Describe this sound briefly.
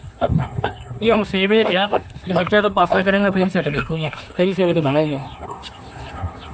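Aseel chickens clucking and calling, a string of short calls with brief pauses between them.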